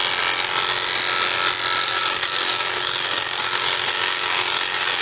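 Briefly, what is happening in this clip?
Electric dog-grooming clippers fitted with a 7F blade, running steadily as they trim the outside of a dog's ear.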